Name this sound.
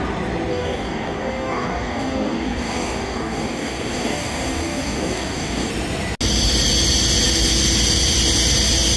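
station ambience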